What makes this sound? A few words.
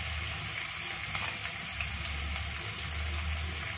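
frying food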